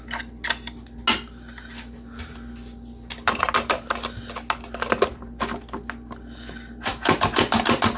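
Manual slap-press food chopper being worked on broccoli: the spring plunger is pushed down again and again, making sharp plastic-and-metal clacks. There are a few scattered clicks at first, then a cluster of clacks, then a fast run of loud clacks, several a second, over the last couple of seconds.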